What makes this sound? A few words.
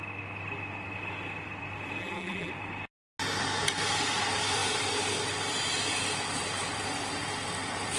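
wood lathe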